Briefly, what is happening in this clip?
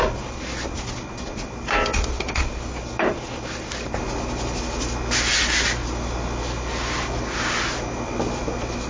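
A rolling pin working pie dough on a floured counter.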